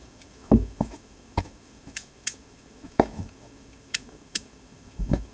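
Irregular clicks, taps and knocks of hands fiddling with a small piece of equipment, about a dozen spread unevenly, the loudest a knock about half a second in.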